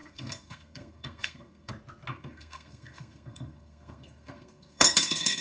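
Small metallic clicks and scrapes of a wrench working a compression-fitting angle stop on a water supply pipe. About four and a half seconds in comes one loud metallic clatter with ringing, lasting under a second, as the fitting is worked loose.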